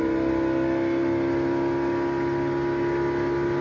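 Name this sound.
boat engine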